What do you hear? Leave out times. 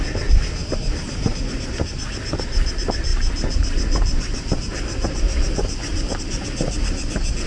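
Cicadas buzzing.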